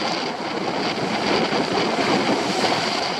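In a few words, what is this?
boat wake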